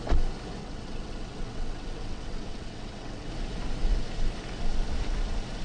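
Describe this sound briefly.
A road vehicle driving: steady low engine and road rumble.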